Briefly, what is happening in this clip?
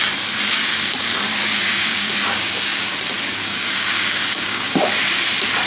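Food sizzling in hot oil in a pan while it is stirred.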